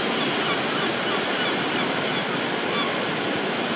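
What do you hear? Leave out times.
Sea surf breaking below the cliffs, mixed with wind: a steady rushing noise with no distinct events.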